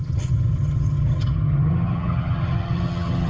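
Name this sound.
ATV engine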